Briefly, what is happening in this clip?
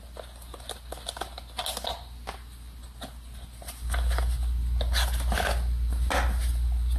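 Hands removing the mounting bolt and bracket from plastic night vision binoculars: a run of small clicks, taps and scrapes, with a couple of sharper clicks.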